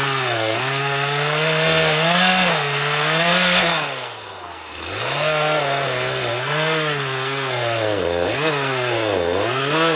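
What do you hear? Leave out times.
Two-stroke Echo chainsaw cutting through a fallen tree trunk, making one cross-cut after another. The engine pitch sags as the chain loads up in the wood and climbs again as it frees.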